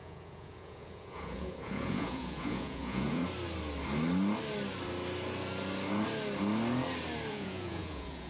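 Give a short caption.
Suzuki three-cylinder petrol engine idling steadily.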